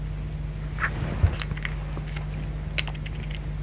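A few faint clicks and light taps of thin glass stringers being handled and set down on glass, the sharpest click about three seconds in, over a low steady hum.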